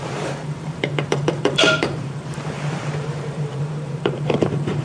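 A quick run of light clicks and clinks from small hard lab items being handled, the loudest about two seconds in, then a few softer ones near the end.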